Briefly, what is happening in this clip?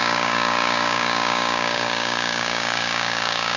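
Milwaukee M18 Fuel half-inch compact impact wrench (2855-20) in auto mode, rattling steadily as it backs a long lag bolt out of wood.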